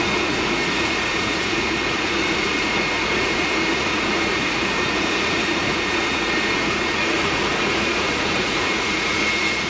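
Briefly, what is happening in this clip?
Jet truck's turbine engine running steadily at idle.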